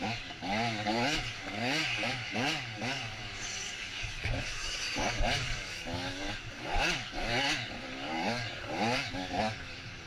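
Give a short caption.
Off-road dirt bike engine revving up and down over and over as it is ridden hard over rough ground, with frequent knocks and rattles mixed in.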